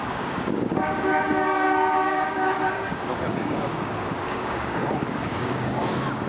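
A vehicle horn held for about two seconds as a two-note chord, over the low running of slowly passing cars.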